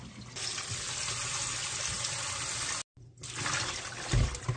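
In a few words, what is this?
kitchen tap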